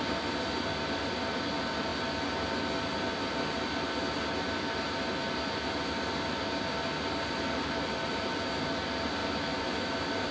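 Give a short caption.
Steady background hiss with a few faint, steady high whining tones, unchanging throughout: the room tone of a desk microphone.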